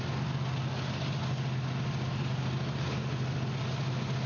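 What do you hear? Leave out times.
Union Pacific diesel-electric freight locomotives, led by an EMD SD70ACe, running past with a steady, heavy engine drone.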